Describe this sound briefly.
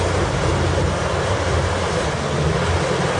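Caterpillar 6015B mining excavator's diesel engine running steadily under load as the machine digs and loads, a deep, continuous rumble.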